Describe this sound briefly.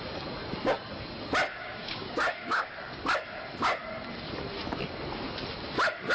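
A dog barking in short, sharp yelps, about a dozen in all, some in quick pairs, over a steady hiss.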